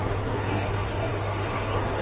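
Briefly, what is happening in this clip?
Fingers mixing rice and dal on a plate: faint wet squishing with a few sharp clicks.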